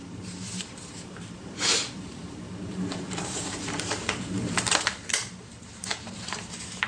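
Paper sticker sheets being handled and shuffled: several short rustles and light taps, over a steady low hum.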